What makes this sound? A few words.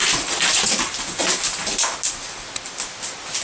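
cat paws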